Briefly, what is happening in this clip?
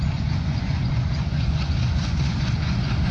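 Diesel-electric locomotive 6520 pulling a train away under power, its engine in a high throttle notch. The engine note is steady and grows louder as the locomotive comes closer.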